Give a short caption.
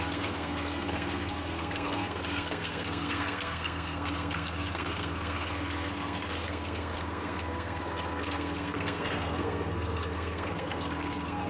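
Okra frying in hot oil in a steel kadhai: a steady sizzle with fine crackling, over a steady low hum from the induction cooktop running at 1200 W.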